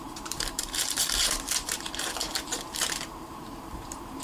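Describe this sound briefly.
Trading card packaging, foil pack wrappers and shrink-wrap, being torn open and crinkled by hand in four separate bursts.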